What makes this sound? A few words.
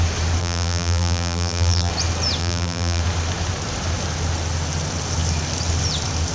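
bird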